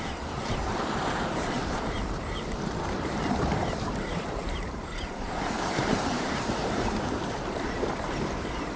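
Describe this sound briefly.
Sea waves washing against rocks.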